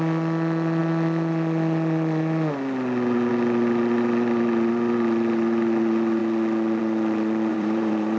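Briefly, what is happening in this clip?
Radio-controlled model airplane's engine running at high speed, heard close up from a camera on the plane with a steady rush of wind.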